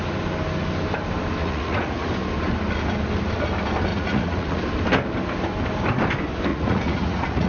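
Hitachi hydraulic excavator's diesel engine running steadily as the bucket digs into the rocky soil bank, with several sharp knocks and scrapes of bucket on rock and dirt, the loudest about four and a half seconds in.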